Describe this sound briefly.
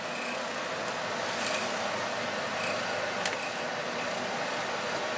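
Ridgid cordless drill spinning up in short trigger bursts as a small bit bores screw pilot holes through a paper template into a pine board.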